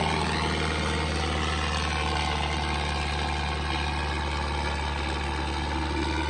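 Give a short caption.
Modified tractor's diesel engine running steadily.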